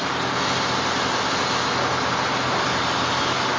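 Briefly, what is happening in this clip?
Truck-mounted mobile crane's engine running steadily.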